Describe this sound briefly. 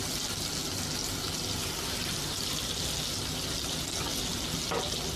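Minced garlic sizzling and crackling in melted butter in a frying pan.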